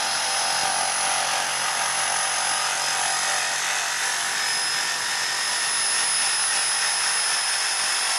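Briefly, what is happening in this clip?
CAT DX57 electric jigsaw sawing a wooden beam with its base tilted to 45 degrees, running steadily with a high whine.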